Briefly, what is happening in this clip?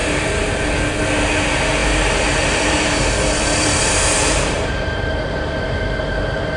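CNC wood lathe turning a wooden furniture leg: the cutters shave the spinning blank with a loud, steady hiss over the hum of the machine's motors.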